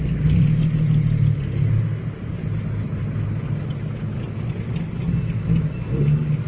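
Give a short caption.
Loaded diesel dump truck driving.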